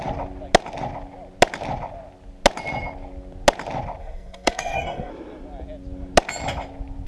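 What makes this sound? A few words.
pistol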